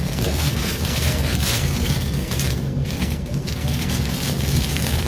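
Thin clear plastic bag crinkling and rustling in irregular crackles as it is pulled down over a head and tucked in by hand.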